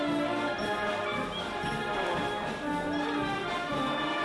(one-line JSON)
{"title": "brass and natural fade (A.Mainenti)", "latitude": "41.04", "longitude": "-7.81", "altitude": "573", "timezone": "Europe/Berlin"}